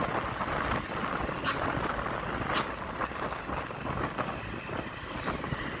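Road traffic noise from close behind a moving coach, a dense rushing haze with wind buffeting the microphone. Two sharp clicks stand out, about one and two and a half seconds in.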